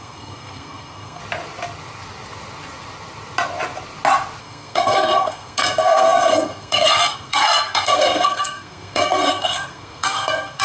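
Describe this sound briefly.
A utensil stirring and scraping in a cooking pan.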